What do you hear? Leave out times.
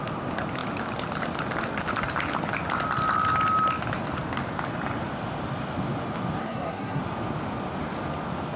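Steady outdoor background noise, a low rumble that rises and falls slightly.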